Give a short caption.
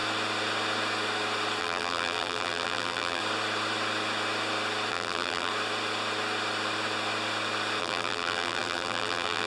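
Briggs & Stratton Quantum single-cylinder engine on a Craftsman Platinum push mower catching on the pull and running at a steady, unwavering speed, now that the excess oil has been dealt with and the carburetor sorted.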